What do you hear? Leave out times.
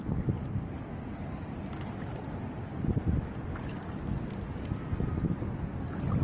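Wind rumbling on the microphone over shallow seawater. Barefoot steps wading through it make a few short splashes and knocks.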